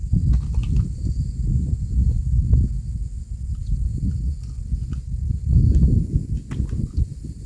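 Wind buffeting an open microphone: a gusty low rumble that swells and eases, loudest about five and a half seconds in, with a few faint clicks.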